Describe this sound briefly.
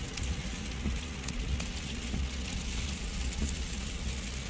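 Car cabin on a moving car in heavy rain: a steady low rumble of tyres and engine on the wet road.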